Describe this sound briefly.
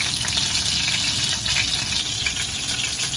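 Hot oil sizzling and crackling steadily as breaded white fish deep-fries in a pan; the oil is running hot and lively.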